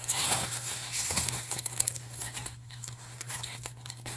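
Tissue paper crinkling and rustling as it is handled, louder in the first half and dying down after, with one sharp click about two seconds in.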